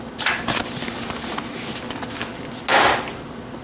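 Paper rustling as the pages and soft cover of a thin paperback book are handled, then a single loud slap about three seconds in as the book is put down on a desk.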